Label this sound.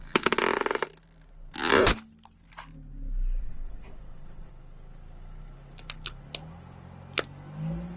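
plastic cracking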